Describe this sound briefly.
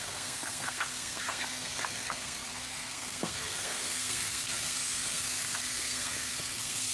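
Garden hose spray nozzle hissing as it showers water into a basin, with scattered small splashes and ticks of water.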